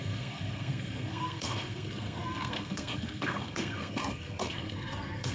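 Beef cooking in a pan of black pepper and soy sauce with a steady sizzle, while a spatula stirs it, knocking against the pan several times.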